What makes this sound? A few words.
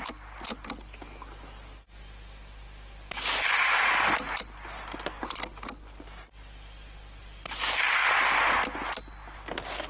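rifle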